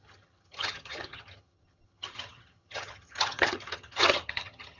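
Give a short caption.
Small clear plastic bags of resin diamond-painting drills being handled. The plastic crinkles and the loose drills shift inside, in a string of short, faint bursts.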